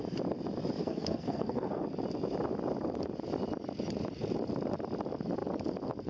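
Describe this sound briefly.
Steady wind buffeting the microphone.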